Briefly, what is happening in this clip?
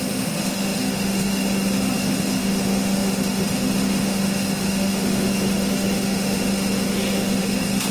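Ceiling fan stator winding machine's motor running with a steady hum as it winds copper wire onto a stator.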